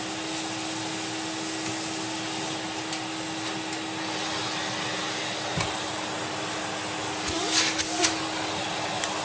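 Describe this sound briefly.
Hoover Aquamaster S4470 wet-and-dry canister vacuum switched on and running steadily: an even rush of motor and airflow with a constant hum.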